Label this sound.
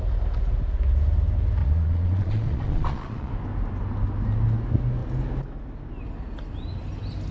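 bird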